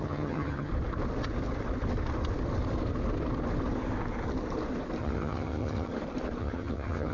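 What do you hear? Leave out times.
Mountain bike being ridden along a trail: tyres rolling and rattling over the ground, with wind rumbling on the microphone.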